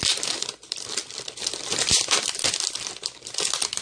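Clear plastic gift wrapping crinkling and rustling as it is handled and pulled open, with a few sharp crackles, the loudest about two seconds in.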